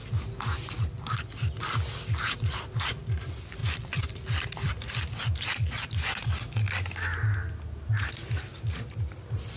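A boti blade cutting through a tuna: repeated short rubbing, scraping strokes as the fish is sawn back and forth against the fixed upright blade. A steady low pulsing beat, about three a second, runs underneath.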